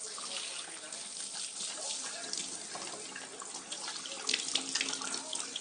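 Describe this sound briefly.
Kitchen sink pull-down sprayer running, spraying water over a puppy's coat and splashing into a stainless steel sink.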